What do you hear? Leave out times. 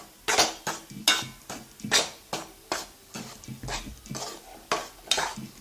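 Perforated steel ladle scraping and knocking against an aluminium kadai while stirring ragi (finger millet) flour dry-roasting in a little ghee.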